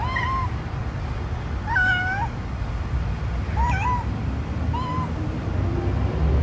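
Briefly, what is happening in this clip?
Siamese cat meowing repeatedly.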